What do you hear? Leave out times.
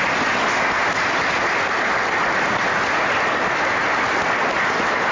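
Audience applauding.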